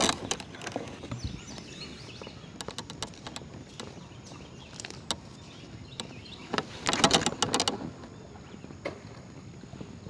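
Footsteps crunching over sand and dry twigs, in irregular clusters of short clicks, the loudest cluster about six and a half seconds in, over a faint steady outdoor background.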